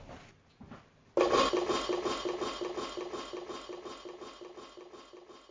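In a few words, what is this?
knife chopping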